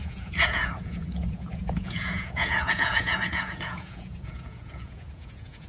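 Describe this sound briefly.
A woman whispering close to the microphone, with a few sharp clicks scattered through it.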